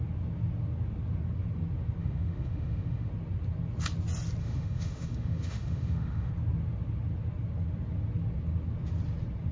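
A steady low hum throughout, with a few faint, brief rustles about three and a half to five and a half seconds in.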